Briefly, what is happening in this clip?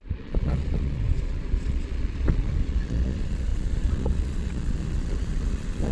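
Low, steady rumbling of car traffic alongside, mixed with wind on the microphone of a camera riding on a moving Segway.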